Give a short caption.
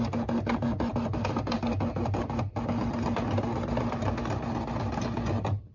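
Commodore 1526 (MPS-802) eight-pin dot-matrix printer printing a GEOS graphics page.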